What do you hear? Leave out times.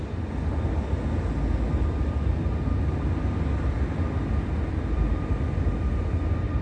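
A PKP Intercity passenger train hauled by an EU160 (Newag Griffin) electric locomotive rolls past, its coaches rumbling steadily over the rails.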